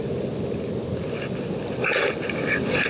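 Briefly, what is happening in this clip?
Wind rumbling on a body-worn camera's microphone, with scraping and handling knocks. Brief high-pitched sounds break in several times.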